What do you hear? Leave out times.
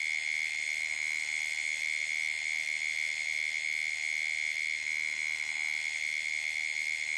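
Night chorus of calling insects and frogs around a waterhole: a dense, steady, high-pitched trilling that holds one main pitch with fainter higher tones above it, unbroken throughout.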